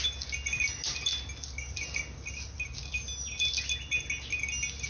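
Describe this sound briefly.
Bells worn by a small herd of grazing goats, jingling in a quick, irregular, continuous tinkle of high ringing notes as the animals move and feed.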